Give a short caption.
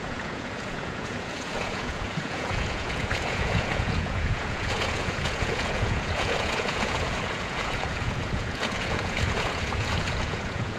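Steady rush of wind on the microphone and water.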